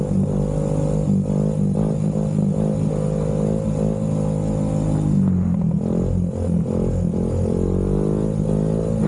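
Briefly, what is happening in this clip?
ATV engine running while the quad is ridden along a street.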